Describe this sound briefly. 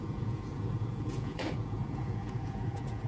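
Steady low hum of room background noise.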